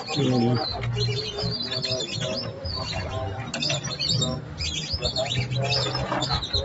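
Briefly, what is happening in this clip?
Lesser whistling ducks (belibis) calling: many short, high whistled chirps repeating in quick clusters, faint.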